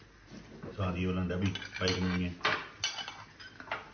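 Metal spoons scraping and clinking against a ceramic serving plate as the last of the food is scooped off it, with a few sharp clinks in the second half.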